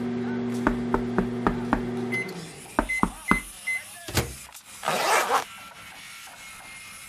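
A steady low electric hum with regular ticking that stops about two and a half seconds in. It is followed by four short high beeps, several sharp knocks and a brief hissing whoosh.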